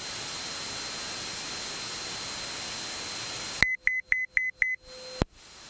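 Steady radio hiss in the aircraft headset audio for about four seconds, cut by a click. Five quick high beeps follow, about four a second, then a short lower tone that ends in a click.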